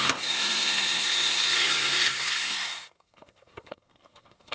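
Cordless drill-driver driving a wood screw into a wooden block, running steadily for about two and a half seconds and then winding down with a falling pitch. A few faint clicks follow as a wrench turns a nut on threaded rod.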